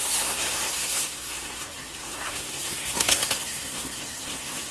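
Tap water running and splashing into a brimming plastic bucket as a dog bites and laps at the stream, with a louder flurry of splashes about three seconds in.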